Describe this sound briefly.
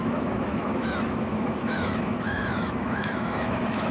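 Steady low drone of the HST's Class 43 diesel power cars as the train passes at a distance.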